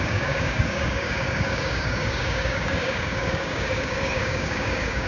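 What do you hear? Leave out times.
A Virgin Trains express passenger train passing through a station at speed.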